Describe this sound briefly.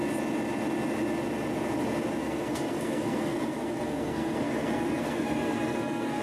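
Boeing 737-800 cabin noise heard from a window seat over the wing: the CFM56-7B turbofan engines run steadily in flight under a constant airflow rush.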